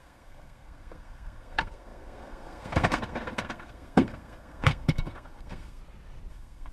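Plywood bed-platform panels knocking and clattering as they are lifted, shifted and laid down in a car's cargo area. There is a single knock, then a burst of clatter about two and a half seconds in, then louder knocks around the middle.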